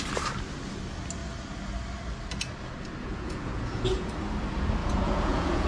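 A few light metallic clicks as the rear brake pedal of a Honda CT125 Hunter Cub is handled at its pivot, over a steady low rumble.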